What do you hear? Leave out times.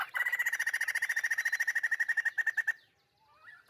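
White-crested laughingthrush singing vigorously.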